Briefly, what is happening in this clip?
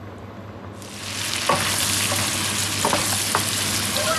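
A quiet hiss from a pan of simmering salmon broth being stirred with a ladle.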